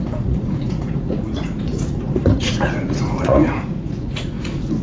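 Wet mouth sounds of drinking and eating: sips and swallows from a soda can and a drink bottle and small lip clicks, with two sharper smacks about two and a half and three and a half seconds in, the second the loudest.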